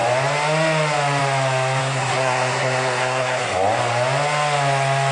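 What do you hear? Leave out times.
Petrol two-stroke chainsaw running at full throttle while cutting lengthwise through a large log.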